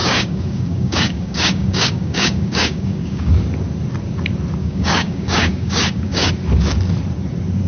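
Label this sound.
scrub brush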